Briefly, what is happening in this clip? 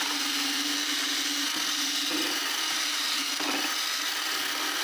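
Cordless drill running steadily under load, spinning an ear of corn to grate its kernels, a motor hum over a dense grating hiss.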